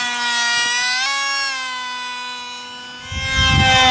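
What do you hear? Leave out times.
Electric motor and pusher propeller of a small foam RC plane whining in flight.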